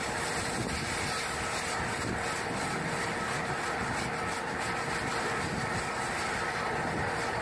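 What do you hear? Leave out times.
Emery sheet held against a Hyundai Verna's brake disc as the engine, running in neutral, spins it: a steady hiss of abrasive on the rotor. The disc face is being roughened to cure brake pedal vibration.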